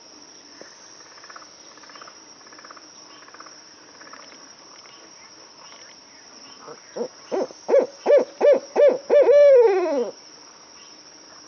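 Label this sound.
barred owl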